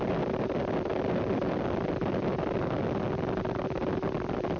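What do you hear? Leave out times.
Burya cruise missile's rocket boosters firing at launch.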